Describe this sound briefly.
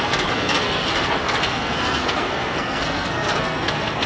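Wooden roller coaster train running on its track.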